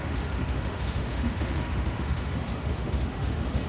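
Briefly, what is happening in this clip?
JR Freight EF210 electric locomotive hauling a container freight train past on elevated track.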